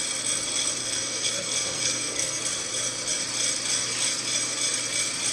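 Home-built coffee bean roaster running: a steady machine whir from its motors and fans, with a constant low hum and a high whine.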